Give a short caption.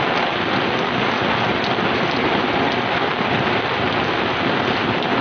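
Rain falling steadily, an even hiss that keeps up without a break.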